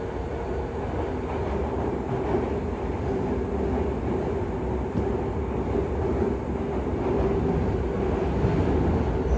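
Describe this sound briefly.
Cabin running sound of a Yokohama Blue Line 3000A subway train with Mitsubishi GTO-VVVF inverter drive: steady wheel-and-rail rumble under inverter whine as the train slows into a station.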